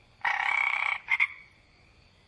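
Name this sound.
animal call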